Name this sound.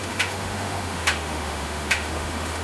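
clicks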